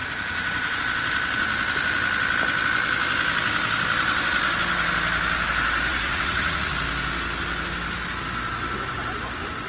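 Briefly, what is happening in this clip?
Engines of a slow convoy of vehicles, cars and a motorcycle, running at low speed as they pass while towing parade floats.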